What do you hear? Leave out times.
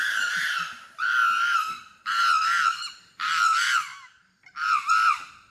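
Chimpanzee screaming.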